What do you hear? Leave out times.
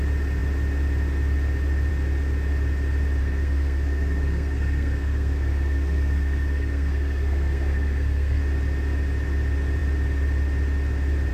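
LiAZ-5292.65 city bus's engine idling, a steady low hum heard from inside the passenger cabin, with a thin steady high whine over it.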